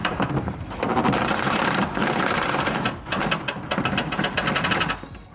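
Cordless impact wrench hammering on an exhaust mounting nut under a BMW E46, a fast, steady rattle of impacts. It starts about a second in, runs for about four seconds and stops as the nut breaks loose.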